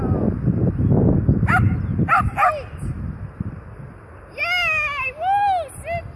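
A dog giving short, high, falling yips about two seconds in, then a longer whine and an arched yelp near the end, over a low rumble of wind on the microphone at the start.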